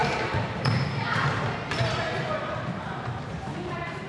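Basketball bouncing on a wooden sports-hall floor, two sharp bounces about a second apart, echoing in the large hall, with players' voices calling.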